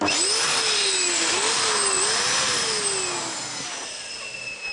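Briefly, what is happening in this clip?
Small handling clicks and rustles as a balloon is fitted.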